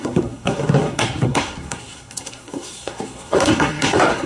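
A car's plastic air filter housing being worked open by hand: a few sharp plastic clicks and knocks, then a louder scraping rustle near the end as the lid is pulled up and the filter handled.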